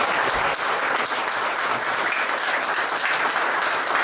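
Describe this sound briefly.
Small audience applauding: dense, steady clapping from a few dozen hands.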